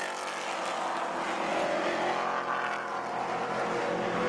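Several Pro Truck race trucks' engines running as the trucks pass close by on an oval track, engine pitch rising and falling.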